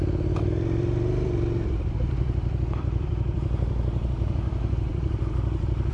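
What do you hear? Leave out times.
Onboard sound of a KTM Super Duke GT's V-twin engine pulling away and riding a lane, its note rising and falling as the revs change.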